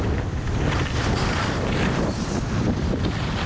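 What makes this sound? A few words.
wind noise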